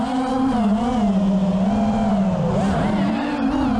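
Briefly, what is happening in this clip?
FPV racing quadcopter's electric motors and propellers whining loudly on the onboard camera, the pitch rising and falling continuously with the throttle.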